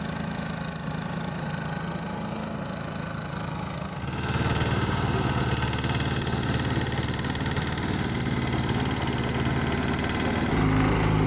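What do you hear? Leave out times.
The engine of a walk-behind double drum roller running steadily, with a low, even hum.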